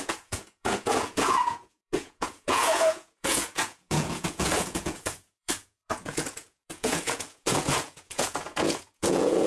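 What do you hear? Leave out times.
Cardboard box, moulded pulp insert and plastic-bagged parts being handled during an unboxing: an irregular run of thunks, knocks and rustling, with abrupt gaps of silence between them.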